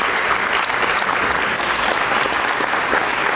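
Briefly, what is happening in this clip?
Large audience clapping steadily and evenly: a sustained round of applause given as a tribute.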